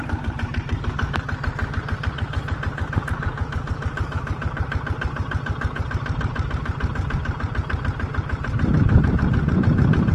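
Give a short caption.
Single-cylinder diesel engine of a homemade mini tractor running steadily with a fast, even chugging beat.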